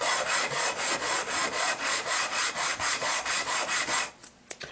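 A small walnut block hand-sanded on 100-grit sandpaper laid over a flat ceramic floor tile: quick, even back-and-forth scraping strokes, about five a second, flattening the face and taking off saw-blade marks. The strokes stop about four seconds in, and a single knock follows near the end.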